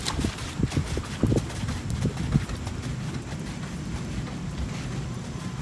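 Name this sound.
horse hooves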